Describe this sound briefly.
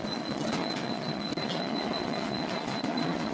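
Metalworking machinery running steadily, a thin steady high whine over a dense mechanical noise, with scattered sharp metallic clicks.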